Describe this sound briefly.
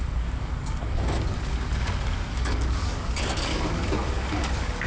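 Low rumble of a car driving slowly, with scattered light clicks and ticks over it.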